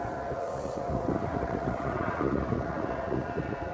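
A chorus of kite flutes humming overhead, several steady tones held together without a break, against loud wind buffeting the microphone.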